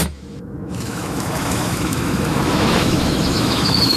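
A brief sharp click, then steady outdoor background noise: a low rumble with hiss above it that slowly grows louder, like wind on the microphone.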